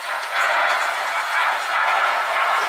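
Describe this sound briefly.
Makeup sponge dabbed and rubbed against the skin of the neck while blending foundation: soft, irregular patting and brushing.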